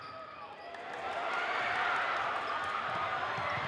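Basketball game sound in a gym: the ball dribbling and short sneaker squeaks on the court, then crowd noise swelling from about a second in as the play heads to the basket.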